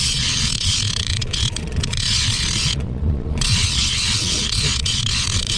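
Okuma Convector line-counter trolling reel being cranked in against a hooked salmon, its gears running steadily, with a short pause about three seconds in. A low hum from the boat's engine runs underneath.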